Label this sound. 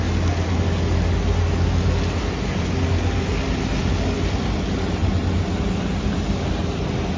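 boat engine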